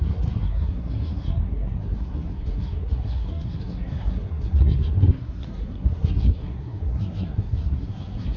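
Small birds chirping in short, scattered calls over a low, steady city rumble. The rumble swells briefly about four and a half seconds in.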